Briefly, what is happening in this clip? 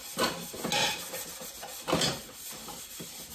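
Dishes being washed by hand at the sink: a brush scrubbing a pan and plates.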